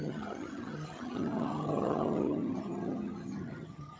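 Large diesel bus engine running close by with a deep roar, its pitch swelling and then falling over the last couple of seconds as it revs down.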